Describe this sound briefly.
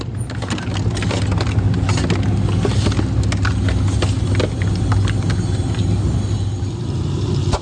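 Industrial twin-shaft shredder running with a steady motor hum, its rotating cutter blades crunching plastic oil jugs and a metal plate with many sharp, irregular cracks and snaps.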